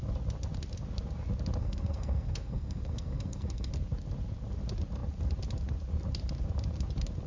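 Crackling fire: irregular small pops and snaps over a steady low rumble.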